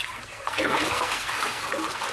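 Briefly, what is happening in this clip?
Shallow water splashing and sloshing in surges as a person wades through a drained concrete catfish pond and scoops fish with a plastic basket, the catfish thrashing in the shallow water.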